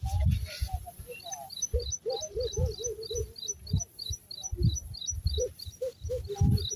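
Birds calling: short low notes in runs of several, and a rapid series of high double chirps, about four a second, from about one and a half seconds in until near the end. A few low thumps come in between.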